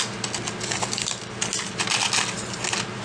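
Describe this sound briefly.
Plastic bag crinkling and beaded costume jewelry clicking as it is handled: an irregular scatter of short, sharp crackles and clicks.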